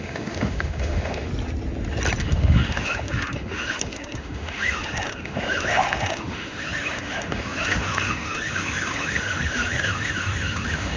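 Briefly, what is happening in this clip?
Daiwa spinning reel being cranked to retrieve line, over water lapping against a boat hull.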